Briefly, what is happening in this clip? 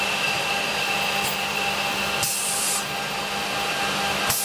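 HOMAG Optimat KL 77 edge banding machine running, its motors and dust extraction giving a steady hum.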